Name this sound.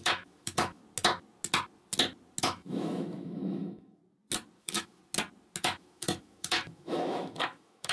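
magnet balls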